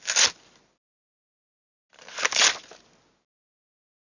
Sound effects > Objects / House appliances
Tearing up the paper 3
The sound of paper tearing. Recorded using Tascam Portacapture X8. Please write in the comments where you plan to use this sound. I think this sample deserves five stars in the rating ;-)
document, torn